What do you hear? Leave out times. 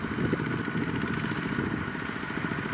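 Kubota RT120 two-wheel walking tractor's single-cylinder diesel engine running under load, pulling a trailer of rice sacks through mud.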